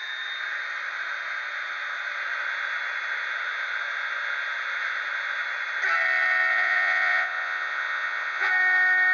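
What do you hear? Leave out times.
Sound decoder of an N gauge ÖBB Taurus electric locomotive model playing through its tiny speaker, thin with no bass.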